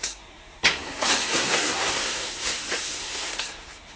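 A sharp tap about a second in, then tissue paper rustling and crinkling for about three seconds as a tissue-wrapped package is lifted out of a cardboard box.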